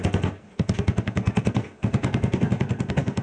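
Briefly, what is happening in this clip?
Installation rope being pulled out of the channel of a rubber rear-window gasket, chattering against the rubber in bursts of rapid rattling clicks. It is rolling the gasket lip over the body's pinch weld to seat a 1968 Ford Mustang's rear glass.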